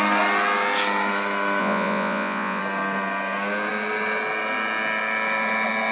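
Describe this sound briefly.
Radio-controlled aerobatic plane's OS-55 two-stroke glow engine running at high throttle as the model makes a pass.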